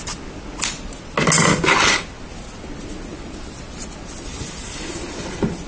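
Scissors snipping crochet cotton thread: one sharp click about half a second in, followed by a brief rustle of the crochet work being handled.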